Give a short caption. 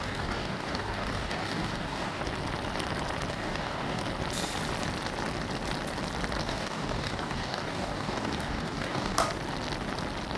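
Braised pollack, vegetables and chili sauce simmering in an open pot, a steady dense sizzling and bubbling as the sauce reduces.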